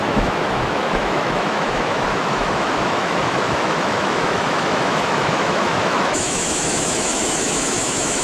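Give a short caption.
Mountain stream water rushing steadily over rocks.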